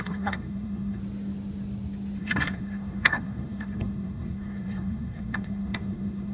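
Small clicks and scrapes of fingers working a crimped wire connector into a stiff low-voltage terminal socket on a central vacuum unit's plastic housing, with one sharp click about three seconds in. A steady low hum runs underneath.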